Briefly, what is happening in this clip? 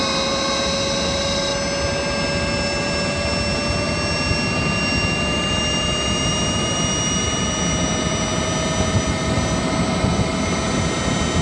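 Honda Insight i-MMD hybrid's electric drive motor and inverter whining in EV mode, engine off, heard from the engine bay over road noise. The whine climbs slowly as the car gains speed.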